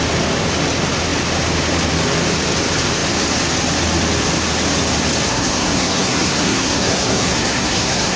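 Tractor-powered wheat thresher running steadily as wheat sheaves are fed into it: an even rushing noise over the low hum of the tractor engine that drives it.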